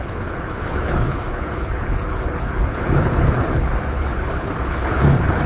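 Twin Volvo Penta IPS 650 diesel engines of a fishing yacht idling at the dock: a steady low sound, with a few brief louder low bumps.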